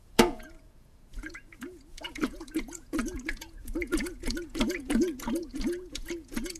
Sound effects > Objects / House appliances
Shaking a Mason Jar with Water and Lid
Shaking a mason jar with a lid filled halfway with water. Makes a sort of sloshy pinging sound. Recorded using a Zoom H1essential recorder
jar, kitchen, lid, shaking, water